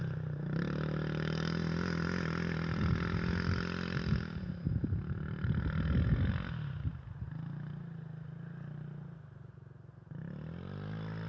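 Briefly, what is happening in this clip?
Lucky Star SP250 quad's engine revving up and down as it rides a dirt track, its pitch rising and falling.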